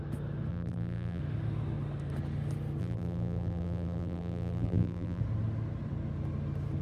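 Recycling truck's engine running steadily, a low even hum, with a single thump about five seconds in.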